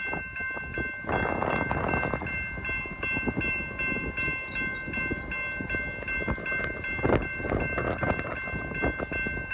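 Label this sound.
crossing bell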